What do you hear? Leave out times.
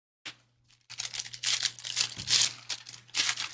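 Panini Select trading card pack wrapper being torn open and crinkled by hand.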